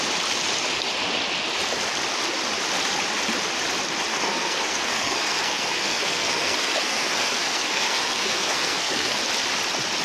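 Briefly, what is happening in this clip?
Muddy stream swollen by heavy overnight rain, rushing and churning along its banks in a steady, continuous wash of water noise.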